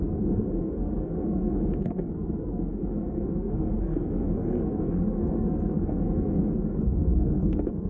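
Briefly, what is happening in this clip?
Wind buffeting a bike-mounted action camera's microphone, with a steady rumble of tyres on the road as the bicycle is ridden at race speed. A few sharp clicks come through.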